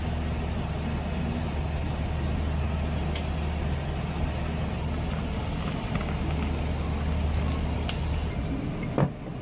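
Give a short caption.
A steady low hum, broken by a handful of sharp clicks and knocks from utensils and containers handled while a crepe is made.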